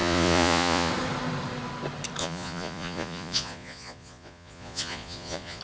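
A vehicle passing close by, its engine noise swelling to a peak about half a second in and then fading over the next few seconds. Through the rest, a person chews mouthfuls of papaya salad and rice noodles, with small sharp mouth clicks.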